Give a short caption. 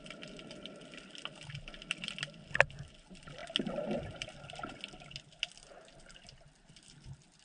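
Underwater water sound picked up by a submerged camera.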